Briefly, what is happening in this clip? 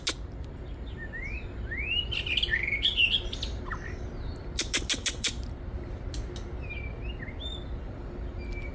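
White-rumped shama singing: varied whistled phrases and short rising and falling notes, broken by a few short bursts of rapid, loud clicking. A steady low rumble runs underneath.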